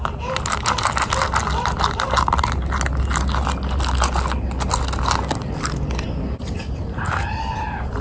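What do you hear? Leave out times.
A small dog eating from a stainless steel bowl: steady crunching and chewing of dry kibble mixed with wet food.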